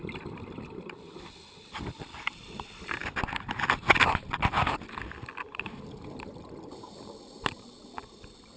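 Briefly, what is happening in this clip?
Scuba diver breathing through a regulator, heard underwater through the camera housing.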